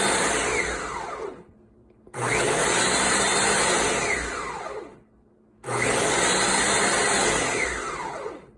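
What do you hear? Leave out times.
Ninja countertop blender running an automatic program, grinding chickpeas, garlic, lemon juice and olive oil into hummus.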